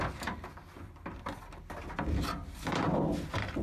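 Plastic back cover of an LG LED TV being handled and lifted off the set: a run of clicks, knocks and rubbing of plastic, the loudest knocks just after the start and about three seconds in.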